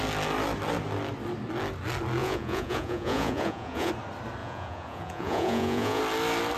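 Monster truck supercharged V8 engines revving hard, the pitch rising and falling as the throttle is worked, with the loudest climbing rev past the middle. Several sharp knocks in the first half, from the trucks landing and slamming into the dirt.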